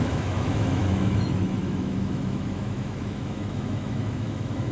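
Steady engine drone and road rumble inside the cab of a moving vehicle crossing a bridge, with a faint steady hum.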